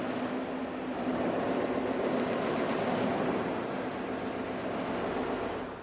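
Large polishing wheel of an automated polishing machine spinning against a zinc alloy part: a steady hum with a dense grinding hiss, which drops off shortly before the end.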